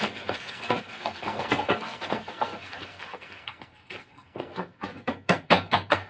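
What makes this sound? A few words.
ice crushing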